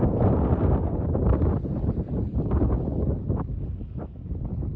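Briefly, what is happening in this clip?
Gusty wind buffeting the phone's microphone at the beach, with surf underneath.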